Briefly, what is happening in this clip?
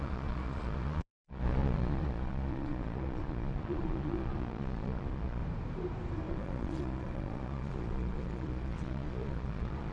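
City street traffic noise: a steady hum of engines and tyres.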